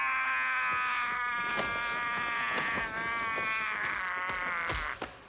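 A man's long, loud cry, held almost steady on one pitch for about five seconds, with a few sharp blows heard over it and a heavy hit near the end.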